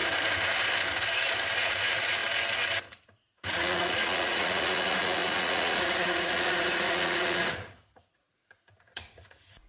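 Personal push-down blender running, crushing frozen banana and strawberries into a smoothie in two pulses: about three seconds, a short stop, then about four more seconds before it cuts off. A few clicks and knocks follow near the end as the cup comes off the base.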